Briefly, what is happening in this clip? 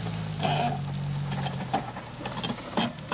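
Jeep TJ engine climbing a steep off-road track.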